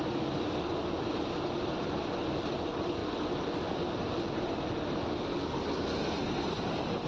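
Steady engine and road noise of an intercity coach running at highway speed, heard from inside the driver's cab.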